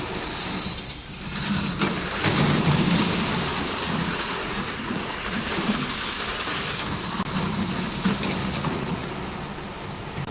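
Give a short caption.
Bottle feeding table and slat-chain conveyor running, with empty plastic jerrycans sliding and bumping against each other and the guide rails.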